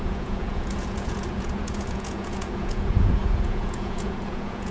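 Plastic stickerless 3x3 Rubik's cube being turned by hand, its layers snapping round in a quick, irregular run of clicks and clacks, with a heavier knock about three seconds in.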